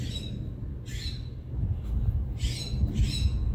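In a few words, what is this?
bird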